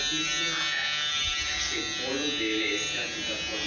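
Electric hair clippers buzzing steadily as they run through a young boy's short hair, with a soft voice partway through.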